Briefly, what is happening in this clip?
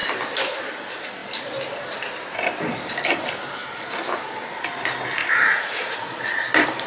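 Stainless steel serving bowl and plate clinking as rice is tipped onto the plate and worked by hand.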